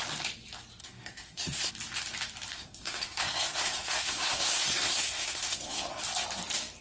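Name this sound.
plastic wrapper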